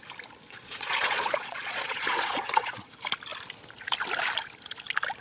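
Shallow muddy water splashing and sloshing as hands grope through it and the mud beneath, in several spells of a second or two with small wet slaps.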